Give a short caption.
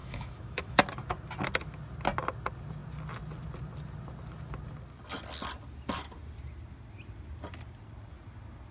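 Irregular clicks, knocks and rattles of the plastic air filter box of a Honda Civic being handled and fitted back together.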